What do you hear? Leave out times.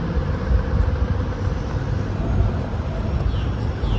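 City street traffic: a steady low rumble of passing cars and other road vehicles.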